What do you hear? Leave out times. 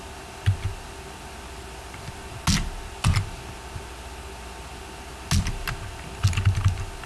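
Typing on a computer keyboard.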